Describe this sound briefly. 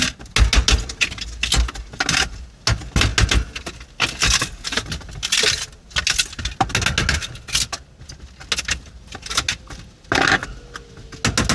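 Fast, irregular clattering, knocking and clinking as the interior wall paneling and trim of an old camper are pried and torn out.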